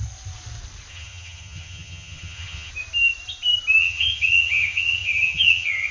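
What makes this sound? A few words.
bird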